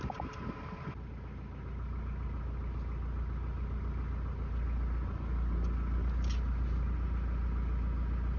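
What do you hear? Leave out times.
Narrowboat diesel engine idling, a steady low rumble.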